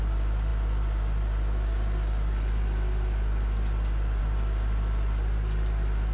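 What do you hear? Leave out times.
Massey Ferguson 590 tractor's four-cylinder Perkins diesel running steadily while driving, heard from inside the cab, with a few light rattles.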